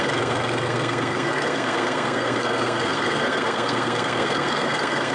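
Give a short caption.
Jeweler's saw blade cutting copper sheet in fast, even back-and-forth strokes.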